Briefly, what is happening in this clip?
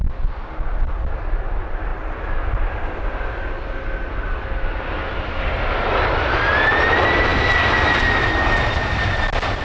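Airbus Beluga A300-600ST's twin General Electric CF6 turbofans on the landing roll, over a constant low rumble.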